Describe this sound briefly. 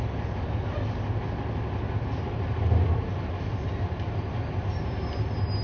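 Cabin sound aboard a NABI 40-SFW transit bus: its Cummins ISL9 diesel engine running with a steady low rumble.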